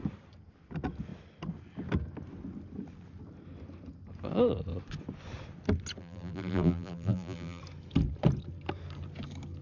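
Irregular knocks, clunks and clicks on the plastic hull of an Old Town Sportsman 106 pedal-drive fishing kayak as weed is cleared from its pedal drive. The loudest clunk comes about four and a half seconds in.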